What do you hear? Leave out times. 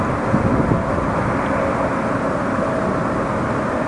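Steady low rumble of road traffic on a highway bridge overhead.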